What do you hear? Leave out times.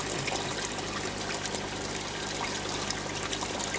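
Saltwater aquarium water circulating: a steady trickling and splashing of water at the surface, with a constant low hum beneath it from the tank's pump.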